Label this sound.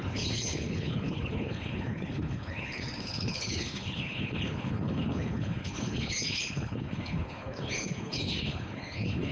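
parrots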